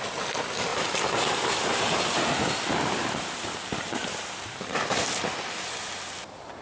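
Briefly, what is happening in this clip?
Water poured onto the hot ash of a burnt-out campfire, splashing and hissing steadily.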